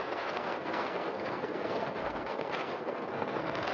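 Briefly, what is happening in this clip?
Strong wind buffeting the microphone in a steady rush of noise, with surf breaking on the shore underneath.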